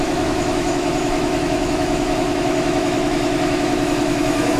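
A machine running steadily, a constant-pitched hum with no change in speed.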